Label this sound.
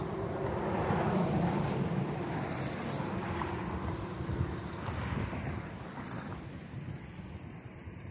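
car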